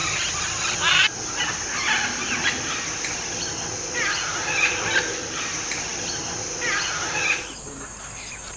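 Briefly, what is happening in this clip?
Rainforest parrots calling: a flock of small green parakeets chattering.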